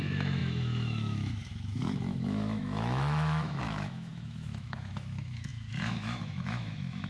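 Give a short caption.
SSR 160 pit bike's single-cylinder four-stroke engine being ridden and revved, its pitch rising and falling over and over.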